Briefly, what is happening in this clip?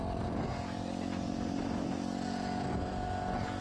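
Small-displacement motorcycle engines running hard under way, heard from on board.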